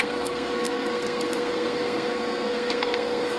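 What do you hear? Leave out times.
Steady machine hum with a constant tone, over which a hand screwdriver gives a few faint clicks as it drives a screw into the side of a small radio's case.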